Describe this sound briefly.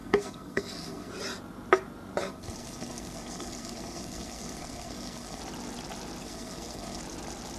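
Chopped onions sizzling in butter in a frying pan.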